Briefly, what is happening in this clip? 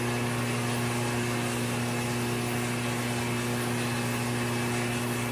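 Crankshaft grinder running steadily, its grinding wheel regrinding a BSA A65 crankshaft journal toward 20 thousandths undersize.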